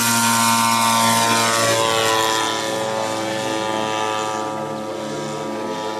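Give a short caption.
DLE 60cc twin-cylinder petrol engine on a large radio-controlled Extra 330 aerobatic plane, its propeller buzzing on a low pass. It is loud and its pitch drops as it goes by.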